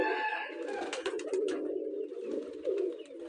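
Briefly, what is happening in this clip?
A flock of domestic pigeons cooing, many low coos overlapping without a break, with scattered light clicks.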